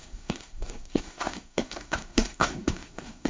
run road
running on slightly crunchy ground
run, running, steps